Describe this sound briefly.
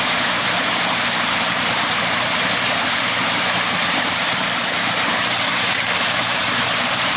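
Steady rushing of running river water, with a couple of faint clicks.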